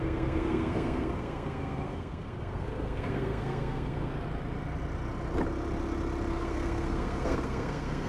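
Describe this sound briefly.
Riding a scooter: the engine running under steady wind noise on the microphone.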